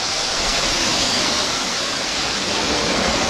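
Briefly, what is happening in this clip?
Small Baltic Sea waves breaking on a sandy beach.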